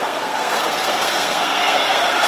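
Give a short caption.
A low steady hum.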